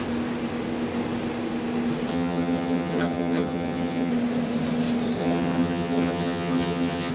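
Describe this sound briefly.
Bravida hydraulic elevator running during a ride: a steady hum with one clear low tone.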